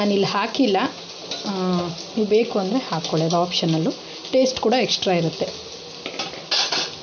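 Chicken kababs deep-frying in oil in a steel kadai, sizzling steadily, while a wire skimmer stirs them and clinks and scrapes against the pan. A voice talks over it at times.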